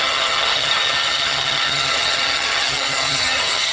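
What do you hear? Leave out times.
Angle grinder cutting through the old mild-steel exhaust pipe.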